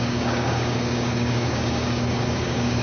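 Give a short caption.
Steady electric hum of an overhead bridge crane's hoist motor running while it lowers a heavy steel roof section, a constant low drone with a noisy hiss over it.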